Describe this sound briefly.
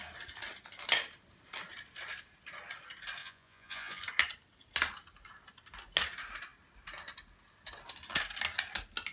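GraviTrax marble run in action: marbles rolling along plastic track pieces and metal rails, with many sharp clicks and clatters as they drop through the elements.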